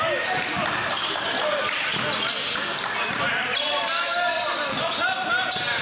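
Basketball being dribbled on a hardwood gym floor, with sneakers squeaking and players' voices calling out during live play.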